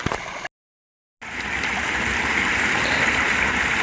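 Small forest stream splashing over a little cascade: a steady rush of water that swells slightly. Just under a second in there is a brief gap of dead silence, after which the water sound comes in louder.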